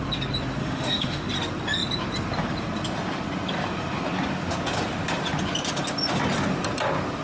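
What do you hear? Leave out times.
Diesel engines of a hydraulic excavator and a flatbed truck running steadily, with several loud metallic clanks and squeals.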